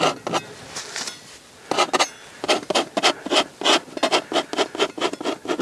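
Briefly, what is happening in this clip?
Steel palette knife scraping and dabbing oil paint across a primed linen canvas in quick short strokes.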